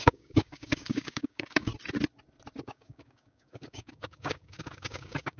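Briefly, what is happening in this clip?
Knife chopping onion on a wooden cutting board: many quick, irregular taps.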